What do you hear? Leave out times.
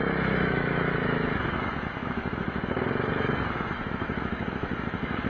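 Honda CRF250L dual-sport motorcycle's single-cylinder four-stroke engine running at low revs on a trail ride, rising and falling with the throttle.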